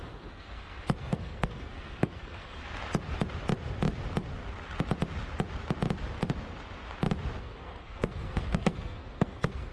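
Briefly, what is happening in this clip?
Temple-festival fireworks display (vedikkettu).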